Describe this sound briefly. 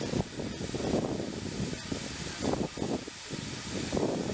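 Steam traction engine hissing steam steadily.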